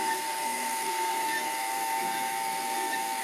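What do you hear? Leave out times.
CNC router spindle running with a steady whine over a faint hiss as its bit carves a relief pattern into a wooden panel.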